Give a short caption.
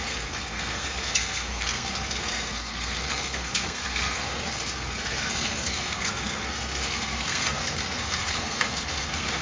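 Schwinn air bike's fan wheel spinning as it is pedalled: a steady whirring rush of air, with a few sharp clicks from the bike's moving parts.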